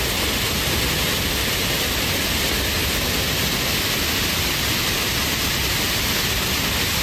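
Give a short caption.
Water rushing through an opened dam gate, a loud, steady rush of noise.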